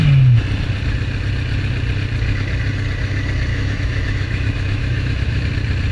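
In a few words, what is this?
motorcycle engine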